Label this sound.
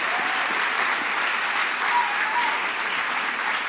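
applause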